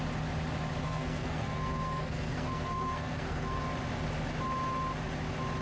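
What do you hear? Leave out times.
Heavy paving machinery's engines running steadily.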